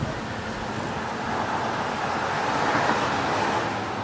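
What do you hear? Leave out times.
Wind and road noise heard from inside a slowly moving car.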